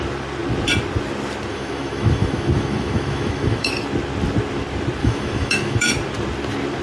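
Metal spoon and fork clinking against a noodle cup and a plate of rice while eating. There are four sharp clinks, the loudest near the end, with low chewing and handling noise in between.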